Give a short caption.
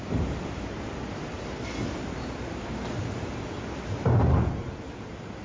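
Steady low background rumble of a large hall, broken by a few dull thumps.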